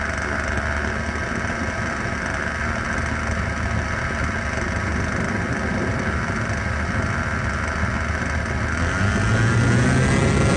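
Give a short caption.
OS 61 SF two-stroke glow engine on an RC plane running steadily at idle on the ground, picked up close from the onboard camera.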